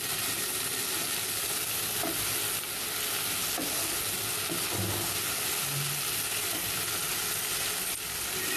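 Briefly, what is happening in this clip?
Chopped vegetables frying in oil in a nonstick wok, with a steady sizzle. A wooden spatula stirs them, scraping and knocking against the pan at irregular moments throughout.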